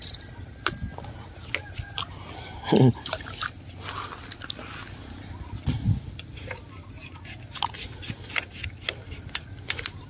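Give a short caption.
Scattered sharp clicks and rustles of gloved hands handling a baitcasting reel and fishing rod.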